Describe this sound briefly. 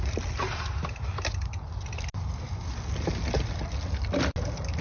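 Mountain bike riding over a dirt trail and a wooden plank ramp: light tyre crunches over soil and leaves.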